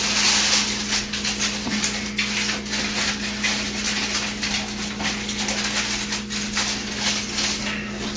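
Aluminium foil crinkling and crackling in quick irregular bursts as it is pressed and crimped tight around the edge of a pan, with a steady low hum underneath.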